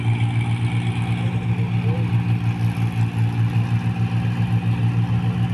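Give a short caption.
New Holland 1545 combine harvester running steadily while it cuts rice, its diesel engine giving a loud, even drone with a fast throb.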